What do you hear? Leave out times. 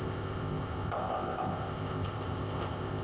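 Steady low machinery hum.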